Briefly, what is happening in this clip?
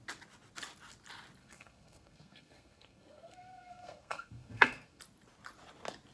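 Close-up chewing and wet mouth clicks of someone eating cheese fries and a gyro.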